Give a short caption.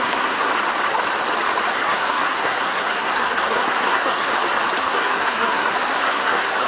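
A river flowing steadily: an even, continuous rush of water.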